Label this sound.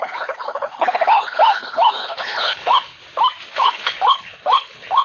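waterhen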